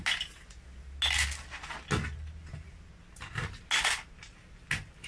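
LEGO bricks being pulled apart and dropped into a plastic tub, several sharp plastic clicks and clatters at irregular intervals, the loudest about a second in and again about four seconds in.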